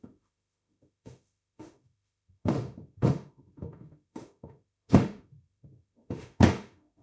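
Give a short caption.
Irregular thunks and knocks of items being pushed and packed into a large cardboard box.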